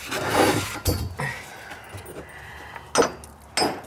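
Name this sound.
hand tool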